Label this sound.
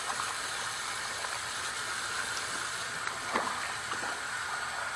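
water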